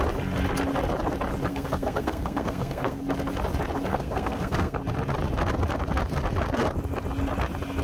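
Outboard motor running at speed, driving an aluminum fishing boat, with a steady engine drone over rushing water and wind buffeting the microphone.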